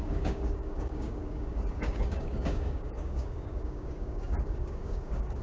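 Train running past on the tracks: a steady low rumble with a faint hum and scattered clicks.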